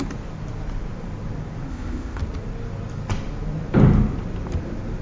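A steady low background hum, with a few faint clicks and one louder dull thump about three and a half seconds in.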